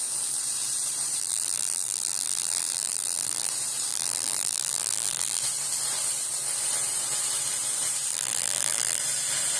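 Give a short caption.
Electric arc welding on steel.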